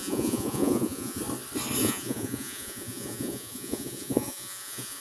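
Wind buffeting the microphone in irregular gusts that ease off near the end, over a faint steady low hum from a small motor.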